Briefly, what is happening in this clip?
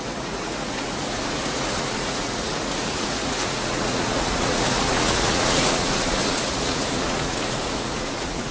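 Wind blowing through trees.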